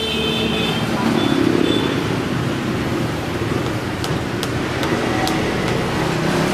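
Steady background road-traffic noise, with a few light clicks about three and a half to five and a half seconds in.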